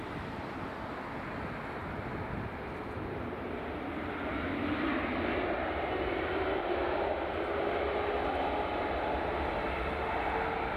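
Boeing 777 jet engines running as the airliner rolls past on the runway: a steady jet rush that grows louder midway and eases near the end, with a faint rising whine and then a steady whine tone late on.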